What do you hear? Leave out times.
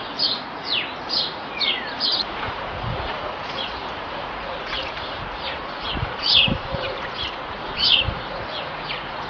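Small songbirds calling.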